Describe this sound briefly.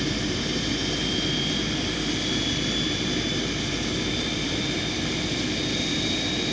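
Rear-engined regional jet's turbofan engines running loud and steady during push-back.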